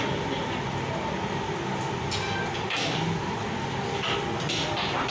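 A steady background hum with a handful of short, sharp clacks: one at the start, the loudest about three seconds in, and a quick cluster of four near the end.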